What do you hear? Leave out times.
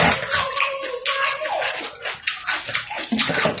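Wet eating sounds of a person eating rice and egg curry by hand: close, moist chewing and lip-smacking clicks, with fingers squelching the rice and curry against a steel plate.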